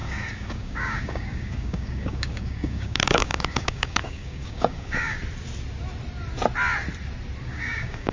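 Crows cawing several times. About two and a half seconds in there is a fast run of sharp clicks lasting about a second, the loudest sound, with a few single sharp knocks later.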